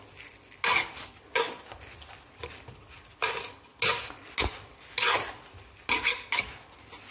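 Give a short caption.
Chopsticks tossing cubes of bread in a wooden bowl to coat them with granulated sugar.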